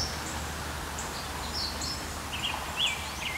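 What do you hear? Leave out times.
Outdoor ambience: birds chirping with many short calls throughout, over a low steady hum.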